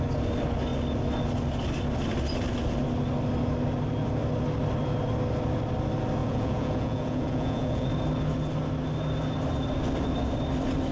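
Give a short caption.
Inside a city bus on the move: the bus's engine drone and road noise, running steadily.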